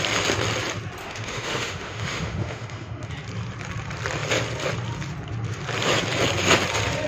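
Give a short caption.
Plastic courier mailer and polythene packaging crinkling and rustling in uneven bursts as it is cut and pulled open by hand.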